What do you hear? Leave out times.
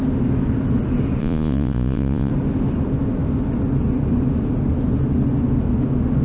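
Car driving at steady speed: constant engine and road rumble.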